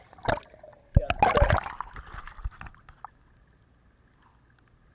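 Water splashing and gurgling against a GoPro's waterproof housing as the camera comes up out of a swimming pool. A sharp splash comes about half a second in, then a louder burst of splashing from about one to two seconds, dying away by three seconds.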